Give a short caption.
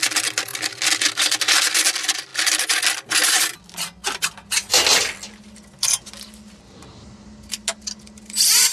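Steel saw blades clattering and clinking as they are handled on a workbench.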